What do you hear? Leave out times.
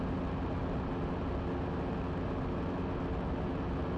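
Microlight aircraft in flight, heard from inside its open, tube-framed cockpit: a steady engine and propeller drone mixed with rushing air.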